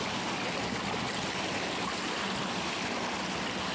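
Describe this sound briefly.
Steady shoreline ambience: small river waves washing on the sand and rocks, with a faint low hum running steadily underneath.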